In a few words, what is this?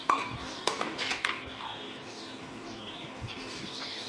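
tennis ball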